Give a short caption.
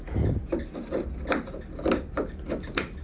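Cargo van rear door being worked by hand: a run of clicks and knocks from the latch and door.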